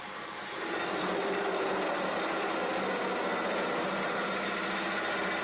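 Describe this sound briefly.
Metal lathe turning a hardened steel steering worm shaft with a carbide tool.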